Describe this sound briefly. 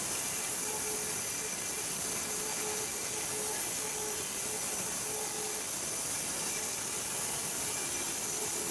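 Electric wide-cut bandsaw mill cutting lengthwise through a large walnut log: a steady hiss of the blade in the wood over a constant hum from the running saw head.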